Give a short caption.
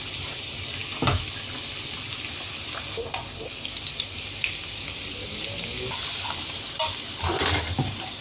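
Chopped onion and bacon frying in oil in a nonstick frying pan, sizzling, with scattered clicks and scrapes from stirring.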